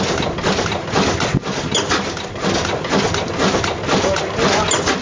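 A 1907 12hp Blackstone kerosene oil engine running, its slow working sounding as a run of irregular knocks and clicks over a low mechanical rumble.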